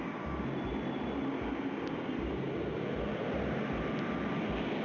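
Boeing 777 twin turbofan jet engines running on the runway: a steady roar with a faint high whine.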